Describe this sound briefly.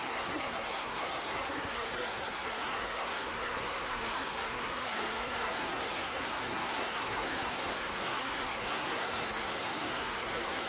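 Steady rushing water, like a waterfall or water feature pouring.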